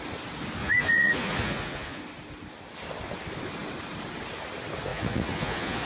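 Surf washing up on a sandy beach, with wind buffeting the microphone; the wash swells toward the end. About half a second in, a brief, loud, high steady tone cuts through.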